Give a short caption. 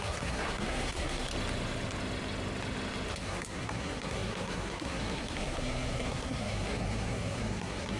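Car engine idling steadily as a tyre rolls over and flattens a row of toy fruits on asphalt, with scattered crackles and crunches.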